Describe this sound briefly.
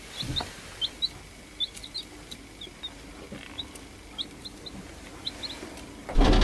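Baby chicks peeping: short, high cheeps scattered throughout.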